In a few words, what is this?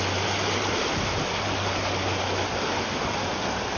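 floodwater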